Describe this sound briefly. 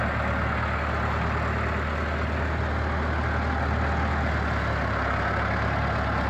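Case IH 885 tractor's diesel engine running steadily at a low, even speed as the tractor is driven slowly around, with no revving.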